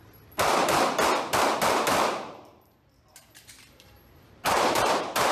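Pistol shots fired in fast strings, each shot with an echoing tail from the indoor range: about six rapid shots starting about half a second in, a pause of about two seconds, then another quick string of about four shots near the end.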